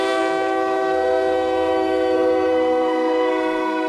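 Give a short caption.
Union Pacific freight locomotive's multi-note air horn sounding the grade-crossing signal: two long blasts, a short one.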